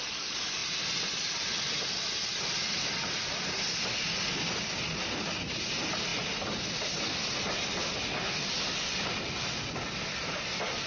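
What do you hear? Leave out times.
Steam locomotive and train close by: a loud, steady hiss of steam.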